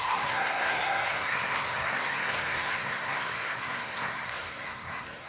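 Audience applauding, loudest at first and dying away over the last couple of seconds.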